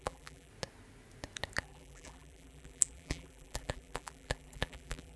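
Close-up ASMR mouth sounds and soft whispering: about fifteen sharp, wet clicks scattered irregularly, with faint breathy whispers between them.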